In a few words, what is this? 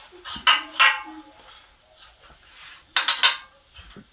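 wrench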